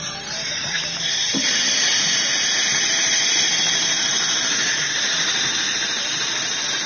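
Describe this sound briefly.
Dental equipment in use in the patient's mouth, giving a steady high hiss throughout.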